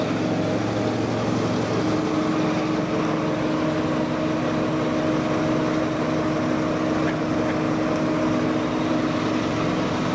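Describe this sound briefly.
Semi-truck diesel engines idling: a steady, even drone with several low hum tones held throughout.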